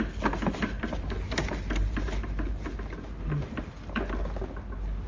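Fabric cuff sleeve rustling and the plastic rim of an RBP-9000 blood pressure monitor's arm tube clicking and tapping in quick irregular bursts as the sleeve is pressed into its slot.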